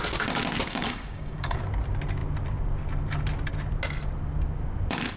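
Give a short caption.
WGP Outkast autococker paintball marker, converted from pump to mechanical semi-auto, test-fired after its timing was set.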